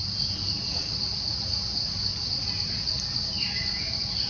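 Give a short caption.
Steady, unbroken high-pitched drone of insects, with scattered short chirps and a low rumble underneath.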